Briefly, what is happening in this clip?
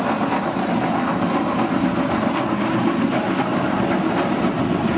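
Steam-hauled freight train of boxcars rolling past, its wheels clicking over the rail joints.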